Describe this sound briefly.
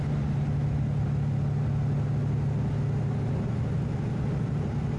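Cummins diesel engine of a KiHa 75 railcar running under way, heard inside the car over steady wheel-on-rail rolling noise.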